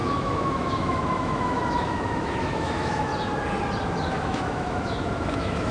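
Airplane passing overhead: a steady engine whine falling slowly and evenly in pitch over a low rumble.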